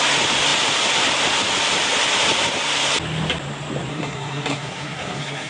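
River tour boat's engine running with a loud rushing noise over a steady low hum. About two and a half seconds in, the rush cuts off abruptly, leaving a quieter engine hum with a few faint clicks.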